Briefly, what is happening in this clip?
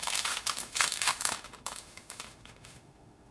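Foil wrapper of a Pokémon TCG Temporal Forces booster pack torn open and crinkled by hand as the cards are pulled out.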